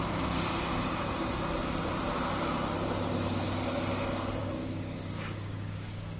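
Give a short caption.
Scattered light clicks and knocks.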